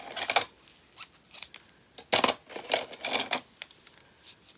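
A few brief rustles and scrapes of a paper card and silver metallic trim being handled on a desk as scissors are brought in to trim the knotted ribbon ends.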